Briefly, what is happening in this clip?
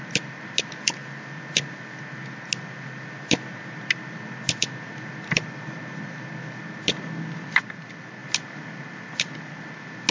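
Computer mouse clicking at an irregular pace, single clicks and quick pairs, over a faint steady hiss with a thin high whine.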